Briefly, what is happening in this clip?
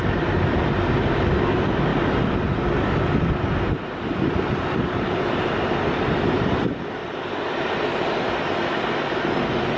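Boeing 737-500's CFM56 jet engines running at taxi power: a loud, steady rush with a constant hum.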